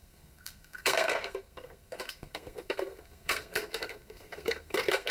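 Hard toy pieces rattling and clattering against a plastic toy garbage truck, in three short bursts.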